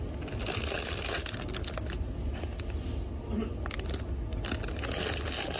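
Plastic candy bags crinkling as they are handled and taken from or put back on a shelf, in two rustling bursts, one about half a second in and another around four and a half seconds in, over a low steady hum.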